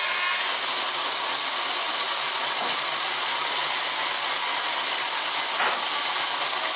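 Hall and Brown No. 2 36-inch bandsaw finishing a cut through a wide board about half a second in, then running free with a steady hiss and a thin high whine. Two faint knocks come about two and a half and five and a half seconds in.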